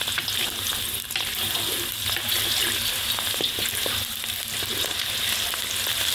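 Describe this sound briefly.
Crushed garlic cloves sizzling in hot sunflower oil in a cast-iron kazan.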